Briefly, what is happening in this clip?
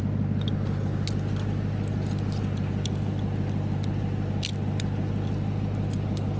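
Steady low hum of an idling vehicle engine, with scattered small metallic clicks and jingles from handcuffs being unlocked and taken off.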